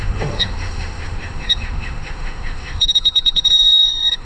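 Handheld metal-detecting pinpointer probed into a pile of dug soil: about three seconds in it gives a rapid run of high beeps that runs into a steady tone for under a second, then beeps again. This means it has found the metal target in the dirt.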